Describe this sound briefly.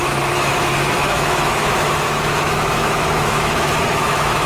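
Toyota Bandeirante's diesel engine running steadily under load in low-range four-wheel drive, heard from inside the cab while crawling up a dirt track.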